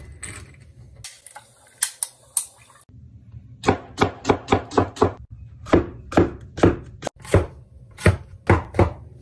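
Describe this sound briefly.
A knife chopping on a wooden cutting board in a quick run of sharp strokes.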